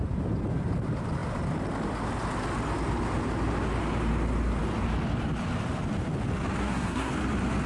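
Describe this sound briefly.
Old heavy diesel trucks driving past on a road, with loud, steady engine rumble and tyre noise amid other traffic.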